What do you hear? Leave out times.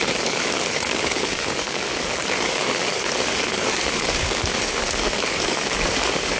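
Steady rain falling on a surface: an even hiss dotted with many small, closely packed drop ticks, unchanging throughout.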